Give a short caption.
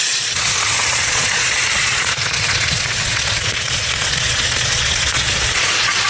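A knife chops garlic on a wooden board in quick, repeated strokes.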